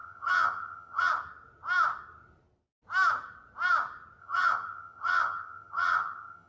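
A crow cawing over and over in runs of about five harsh caws, roughly three every two seconds, with a pause of over a second between runs.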